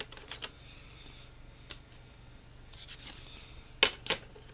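Trading cards, plastic card holders and a pack wrapper being handled on a table: scattered light clicks and taps with short rustles of the crumpled wrapper, and two sharper clicks about three and a half seconds in.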